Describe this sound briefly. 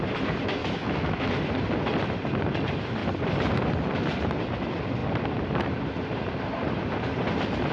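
Jinnah Express passenger train running at speed, heard from an open coach door: a steady rumble of wheels on the rails with scattered clacks over the track joints.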